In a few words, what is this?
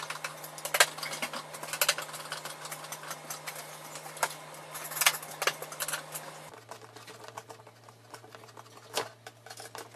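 furniture assembly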